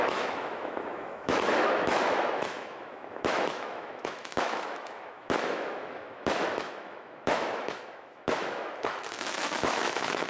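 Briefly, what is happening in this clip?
Weco Voodoo Star 500 g consumer fireworks battery firing.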